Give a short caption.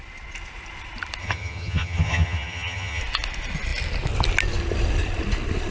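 Shallow sea water sloshing and splashing around a camera held at the surface as horses wade through it. There are a few sharp knocks.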